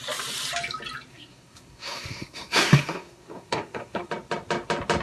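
Water from a Luxe Bidet Neo 180 toilet-seat bidet: a hiss for about a second at the start, then water dripping and trickling into the toilet bowl, the drips quickening near the end.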